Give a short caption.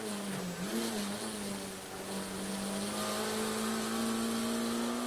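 Peugeot 106 rally car's four-cylinder engine heard from inside the cabin.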